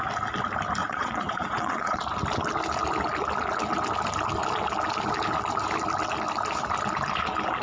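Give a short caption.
Pork and potato curry bubbling in a pan on the stove: a steady wet simmer full of small pops.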